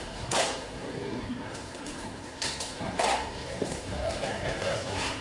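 Indistinct voices in a classroom over steady room noise, broken by several sharp knocks. The loudest come about half a second in and midway.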